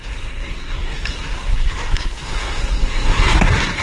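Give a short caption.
Seawater splashing and rushing around a surfboard as the rider paddles through whitewater, with heavy wind buffeting the microphone. Sharp splashes come and go.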